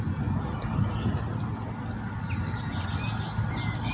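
Outdoor background of a low, even rumble with a few short, high bird chirps, a cluster about a second in and more near the end.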